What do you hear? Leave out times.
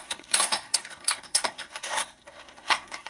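Steel and carbide cutting tools clinking and rattling against each other as fingers rummage through a small plastic bin of them: an irregular run of light metallic clicks.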